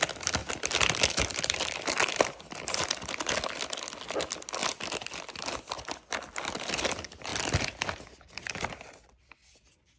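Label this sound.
plastic bag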